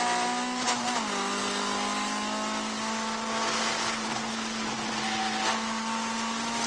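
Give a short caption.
Honda CRX's B20 VTEC four-cylinder engine running hard at race pace, heard from inside the cabin; the engine note holds high and dips and climbs again several times.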